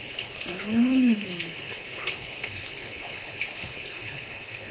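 A woman chewing a mouthful of grilled meat, with scattered sharp little mouth clicks. About a second in she gives a hummed 'mmm' that rises and then falls. A steady sizzling hiss runs underneath.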